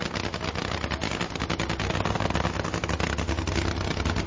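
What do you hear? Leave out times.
Nitro-burning drag racing engine running loud and steady at an unchanging pitch.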